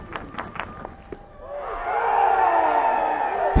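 A few sharp claps, then a ballpark crowd cheering, swelling loud from about two seconds in after a full-count pitch ends the at-bat.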